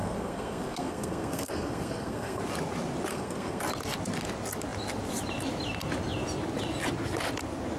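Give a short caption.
Scattered clicks and light knocks from a roof-mounted snowboard carrier's clamp being handled, over steady outdoor background noise.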